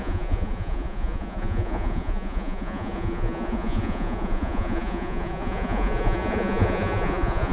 Jezdarska ul., Puškinova ul., Maribor, Slovenia - corners for one minute
one minute for this corner - jezdarska ulica and puškinova ulica
8 August 2012, 15:30